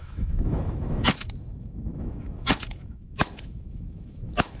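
Shotgun fired at passing Canada geese: four shots at uneven spacing, roughly a second apart.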